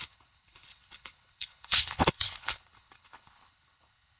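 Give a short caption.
A plastic comic-book bag crinkling as its tape flap is peeled open, in short sharp rustles.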